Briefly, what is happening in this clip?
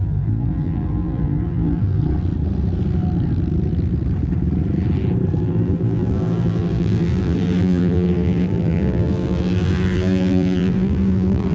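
Pit bike engine running as the bike is ridden, the revs rising and falling with the throttle.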